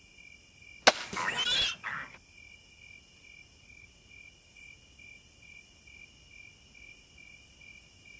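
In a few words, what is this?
crossbow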